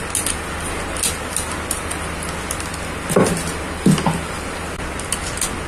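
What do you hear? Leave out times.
Scattered light clicks and taps of hands-on electrical wiring work: a screwdriver, stiff wires and small plastic indicator lamps being handled and fitted, with a few sharper knocks among them.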